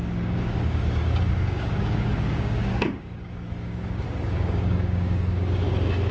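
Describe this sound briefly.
Mini excavator working close by: its diesel engine runs steadily, rising and falling in level as it works, with intermittent whining tones and repeated knocks and clanks as the arm and bucket move sand.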